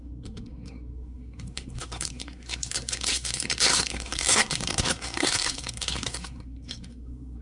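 A Topps Chrome foil trading-card pack torn open by hand: a run of crinkling tears starting about one and a half seconds in, loudest in the middle, dying away near the end.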